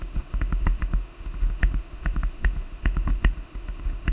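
Icelandic horse's hooves striking a dirt trail in quick, irregular footfalls, several a second, with a low wind rumble on the camera microphone.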